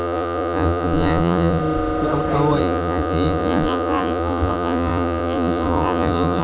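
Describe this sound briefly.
Steady electrical hum made of several fixed tones, with faint voice-like sounds coming and going in the background.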